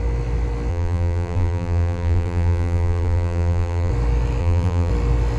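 Hayward Heat Pro pool heat pump running with its compressor and condenser fan motor forced on manually, the failed control board bypassed: a steady low drone with a faint constant tone above it.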